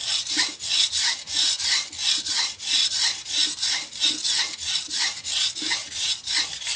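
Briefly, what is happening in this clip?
Chef's knife being sharpened on a whetstone.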